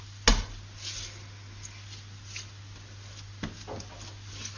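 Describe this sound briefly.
Hands kneading slack, sticky bread dough on a granite countertop: repeated soft squelching and slapping as the wet dough is stretched and folded.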